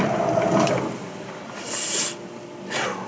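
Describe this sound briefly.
Jeep Wrangler's electric winch whining under load as it hauls on the cable.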